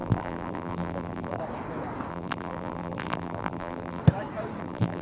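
A football being kicked and bouncing on an artificial grass pitch: a few sharp, separate thuds, the loudest about four seconds in. Faint, distant shouts from players run underneath.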